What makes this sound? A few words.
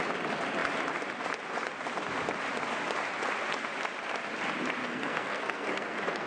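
applause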